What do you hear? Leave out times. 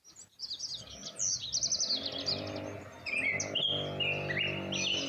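A yellow-and-black songbird singing.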